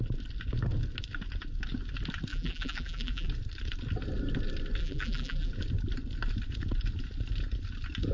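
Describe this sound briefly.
Underwater sound from a camera filming below the surface: a low, muffled rumble of moving water with scattered clicks and crackles. A few louder rushing surges stand out.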